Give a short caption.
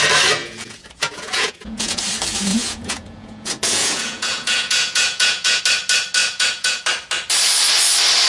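Metalworking on steel armour plate.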